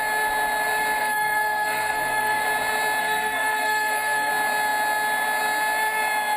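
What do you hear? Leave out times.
Traxxas Spartan RC speedboat's brushless electric motor and drive running at a steady speed, heard from onboard: a loud, even, high whine that holds one pitch, over the rush of water and air.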